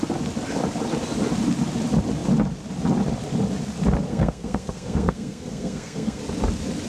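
Rain falling in a thunderstorm, with thunder rumbling low throughout.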